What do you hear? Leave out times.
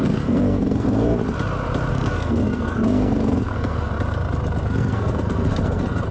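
Dirt bike engine running on a trail ride, its note rising and falling as the throttle is worked.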